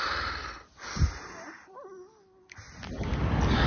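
A breathy exhale, then a soft thump about a second in, followed by a short wavering voice-like moan. After a cut near the end, steady street noise rises.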